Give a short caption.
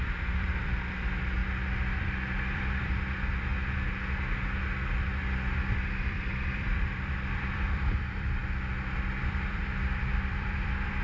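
Motorcycle engine running at a steady cruise, with steady wind and road noise.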